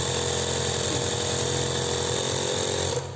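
Small electric air compressor running steadily with a constant hum, pressurising a diaphragm pressure gauge. It is switched off and stops abruptly near the end.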